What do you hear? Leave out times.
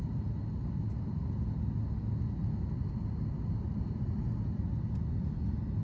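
Steady low rumble of cabin noise inside a Boeing 737-800 descending on approach to land, from its CFM56-7B engines and the air rushing past the airframe with the flaps extended.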